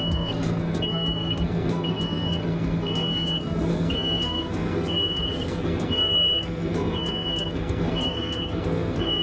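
Warning beeper of an automatic wheelchair securement station, sounding short high beeps about once a second while its arm swings in beside the wheelchair, over a steady low hum.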